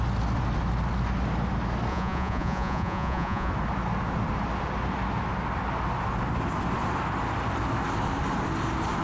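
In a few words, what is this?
jet engine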